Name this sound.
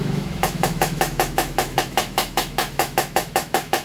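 toner cartridge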